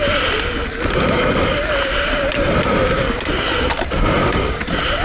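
Full-suspension Commencal mountain bike riding a dirt forest trail, heard from a helmet-mounted camera: tyres crunching over dirt, small rocks and roots, with frequent clicks and rattles from the bike and a faint wavering hum underneath.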